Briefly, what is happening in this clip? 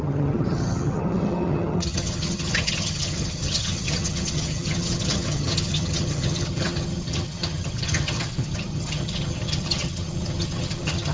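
A kitchen tap running, its water splashing into a metal sink and over hands being washed.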